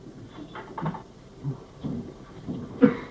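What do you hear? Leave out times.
A person coughing.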